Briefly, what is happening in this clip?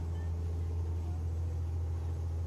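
Engine of a fast passenger boat running steadily under way: a loud, steady low drone, with wind and rushing water from the wake over it.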